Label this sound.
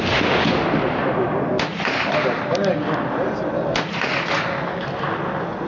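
rifle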